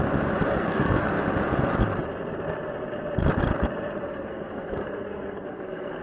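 Motorcycle engine running, then dropping off sharply about two seconds in, leaving a fainter sound with a few scattered knocks as it fades out.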